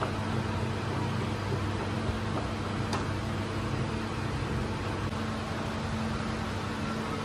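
Steady drone of bakery machinery: a motor hum under an even rushing noise, with a couple of light clicks.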